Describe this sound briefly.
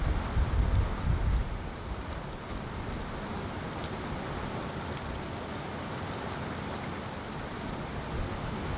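Heavy storm rain pouring down steadily, drumming on paving and foliage.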